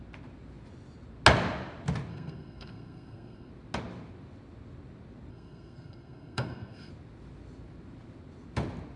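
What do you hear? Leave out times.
A rope of hand-pulled noodle dough being stretched, swung and slapped down onto a steel-topped worktable.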